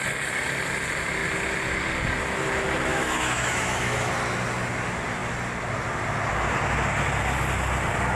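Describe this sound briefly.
Motorbikes and other road traffic passing close by.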